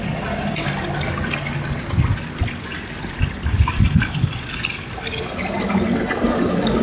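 Pond water sounds: light splashing and dripping with scattered small plops, and a few soft low thumps from about one and a half to four seconds in.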